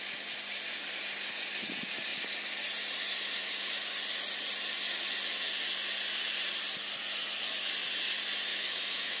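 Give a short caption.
Hot air gun blowing onto a phone's glass back panel to soften its adhesive: a steady hiss of rushing air over a low motor hum.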